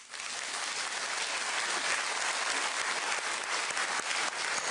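Studio audience applauding, breaking out abruptly and then holding steady.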